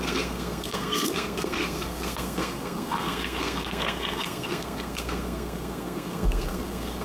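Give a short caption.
Close-up chewing of crunchy Reese's Puffs cereal in milk: irregular crunches and bites as spoonfuls are eaten.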